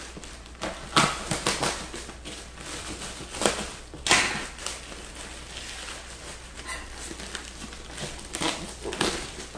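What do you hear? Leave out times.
Black plastic mailer bag being slit with a knife and pulled open off a box: irregular crinkling and rustling of the plastic.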